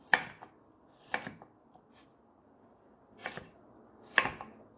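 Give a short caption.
Kitchen knife chopping peeled cucumber strips into cubes on a wooden cutting board.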